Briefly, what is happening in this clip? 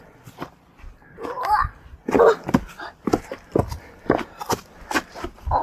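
Shoes stepping and scuffing on sandstone steps and crunching dry leaves during a climb: a string of short clicks and scrapes, with a small child's brief grunts a few times.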